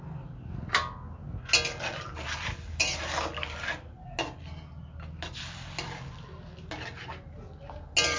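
Metal spatula stirring fish curry in a steel kadai, with irregular clinks and scrapes against the pan, some ringing briefly.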